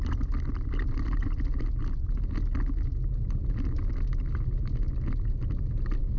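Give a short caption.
Cabin noise of a Chevrolet Colorado ZR2 pickup driving on a gravel dirt road: a steady, loud low rumble of tyres and engine, with frequent small clicks from the gravel under the tyres.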